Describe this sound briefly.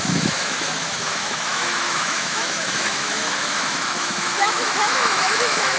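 Steady hiss of skiing over snow, with faint voices of other people on the slope.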